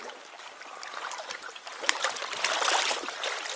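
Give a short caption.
A shallow, fast stream rushing and splashing around legs wading knee-deep through it, in uneven surges.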